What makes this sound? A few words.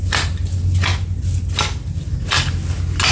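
garden tool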